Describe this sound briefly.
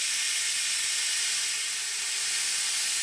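Tongtai SH-5000P horizontal machining center cutting inside a bore in a metal block, with a steady, high hiss of coolant spray over the machining.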